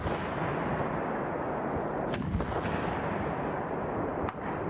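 Shots from 84 mm M3E1 Carl Gustaf recoilless rifles: sharp reports at the start, about two and a half seconds in and near the end, over a continuous loud rushing noise.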